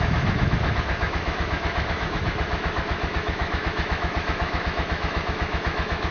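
Motorcycle engine idling steadily, an even, rapid low throb.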